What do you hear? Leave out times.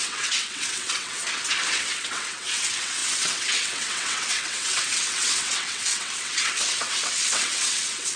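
Pages of a Bible being leafed through at a lectern: a dense, steady crackling rustle of paper.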